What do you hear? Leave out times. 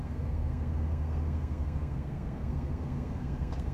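Pratt & Whitney R-985 nine-cylinder radial engine of a Beech Staggerwing biplane idling, a steady low rumble.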